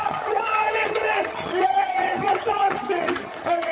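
Men yelling and cheering in raised voices, with a crowd shouting behind them.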